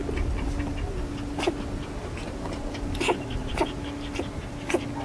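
Golden retriever puppy suckling from a small milk bottle: a few faint wet smacking clicks, spread out, over a steady faint hum.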